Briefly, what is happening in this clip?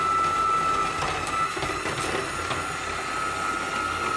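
A hand-held mesh sieve being shaken and tapped as flour and baking soda are sifted into a plastic bowl, with a few light clicks. A steady high-pitched hum runs underneath.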